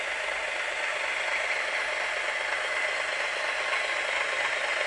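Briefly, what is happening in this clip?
Bachmann Graham Farish N gauge Class 108 DMU model running on the layout. Its DCC sound decoder plays diesel railcar engine sound through the model's small speaker, mixed with the rattle and whir of the model's mechanism on the track. It grows slightly louder as the unit comes closer.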